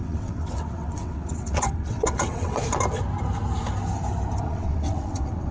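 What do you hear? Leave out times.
Scattered small metallic clicks and rattles of a headlight bulb's wire retaining spring clip and the halogen bulb being worked loose by hand and pulled out of the housing, over a low steady rumble.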